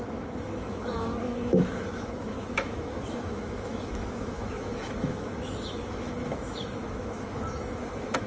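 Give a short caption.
Honeybees buzzing steadily around an opened hive.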